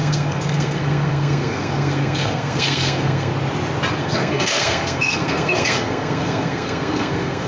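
Scattered clicks and knocks from someone handling a countertop popcorn machine, with the loudest knock about four and a half seconds in. A low steady hum runs under the first half and stops about three and a half seconds in.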